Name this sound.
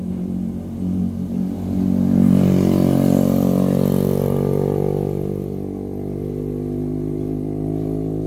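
vehicle engine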